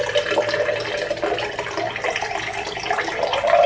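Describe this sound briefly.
Water poured in a steady stream from a stainless steel pitcher into a glass mug with ice cubes in it, the pitch of the filling rising slightly as the glass fills.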